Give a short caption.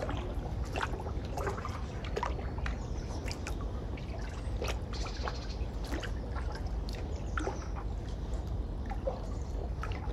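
Water dripping and trickling off a kayak paddle as it dips, with scattered small splashes and clicks, and birds calling now and then.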